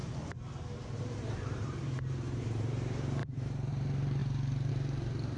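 Motorbike engine running at low, steady speed while riding slowly through a narrow street, getting a little louder about three and a half seconds in, over general street noise.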